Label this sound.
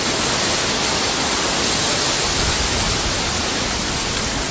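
wind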